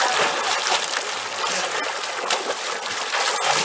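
River water splashing and sloshing around a person thrashing in it while catching a fish by hand, with a few brief sharper splashes.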